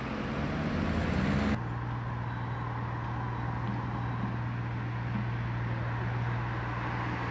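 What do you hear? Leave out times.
Outdoor ambience in several short spliced segments, mostly a steady low rumble with road traffic.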